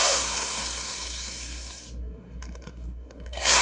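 A DeWalt corded drill with a hole saw drilling out the closed end of a twist-throttle grip: it runs and winds down over the first two seconds, then a quieter gap with a few light clicks, and the drill starts up and cuts again near the end.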